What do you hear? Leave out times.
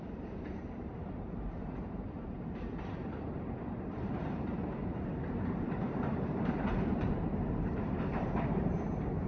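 New York City subway train rumbling in the tunnel, growing steadily louder as it approaches the station.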